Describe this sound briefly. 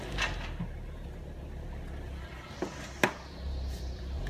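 Porsche Cayenne SUV running at low speed as it is inched back and forth, a steady low rumble. A few sharp knocks cut through.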